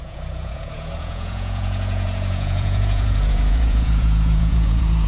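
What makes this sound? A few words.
car engine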